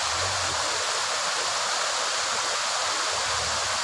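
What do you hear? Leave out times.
Shallow river rushing over rocks: a steady, even rush of water.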